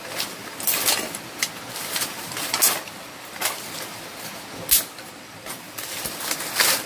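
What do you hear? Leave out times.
Dry twigs and sticks being handled and stacked on a dirt floor as kindling: scattered light clicks and rustles.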